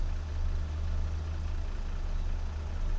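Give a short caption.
Inside a moving car in city traffic: the steady low rumble of engine and road.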